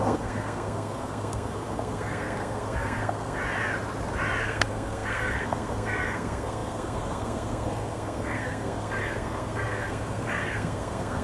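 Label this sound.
crow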